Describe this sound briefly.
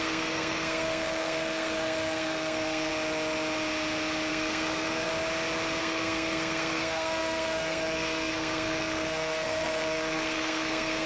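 Electric motor and propeller of an Aerobird Extreme RC plane running steadily in flight, picked up by the camera mounted on the plane: a loud, constant drone whose pitch wavers only slightly, over heavy wind rush.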